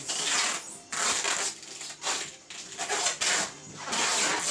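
Packing noises: about five rasping, scraping strokes, each up to a second long, from styrofoam boxes and packing materials being handled.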